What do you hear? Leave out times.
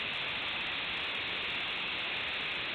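Steady, loud wind and road noise on the microphone of a motorcycle-mounted action camera at road speed, an even rush with no distinct engine note.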